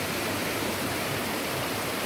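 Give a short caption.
Mountain stream rushing over rocks and small cascades between boulders, a steady water rush.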